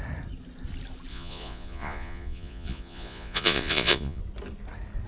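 Wind buffeting the microphone in a low, uneven rumble, with a short burst of rattling clicks about three and a half seconds in.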